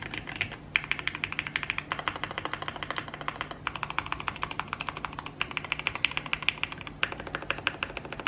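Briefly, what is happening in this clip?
Typing on a Tofu60 mechanical keyboard with an FR4 plate, lubed KS-3x47 switches and foam-dampened case, keys struck in fast runs with short pauses.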